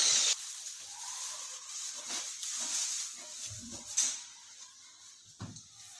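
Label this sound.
electric drill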